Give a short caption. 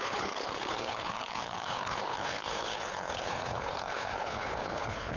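Several racing motorcycle engines running hard as the bikes pass one after another, each rising and falling in pitch with acceleration and gear changes.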